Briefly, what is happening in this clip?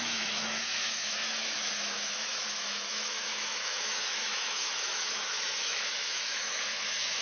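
Super stock diesel pulling tractor at full throttle hauling a sled down the track.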